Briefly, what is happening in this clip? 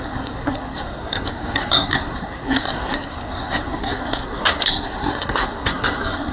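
Close-up eating sounds: chewing and lip smacks, with irregular sharp crackles as crisp fried tilapia and its bones are picked apart by hand.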